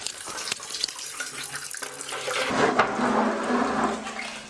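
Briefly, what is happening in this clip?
Water running and splashing into a plastic basin during a bucket bath.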